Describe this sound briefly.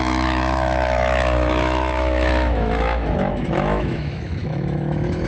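Side-by-side UTV engines working off-road.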